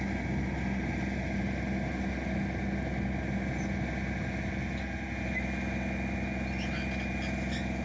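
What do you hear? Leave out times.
Tow truck engine running steadily at a raised idle while its winch cable drags a car up a slope.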